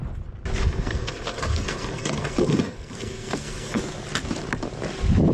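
Snowboard sliding over packed snow for a moment, then a chairlift running at its loading station: a steady machinery hum with many sharp knocks and clatters, and two heavier thuds about two and a half and five seconds in.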